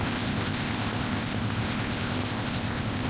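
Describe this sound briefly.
Heavy downpour of rain pouring onto pavement and a parking lot: a dense, steady hiss of drops with individual drop ticks close by, over a steady low hum.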